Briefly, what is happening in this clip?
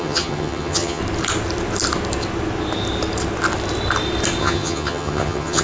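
Close-miked eating: a person biting and chewing chicken leg pieces in masala curry with rice, with many short wet mouth clicks and smacks.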